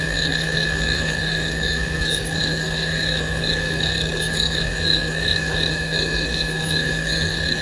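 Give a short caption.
Night chorus of crickets and other insects.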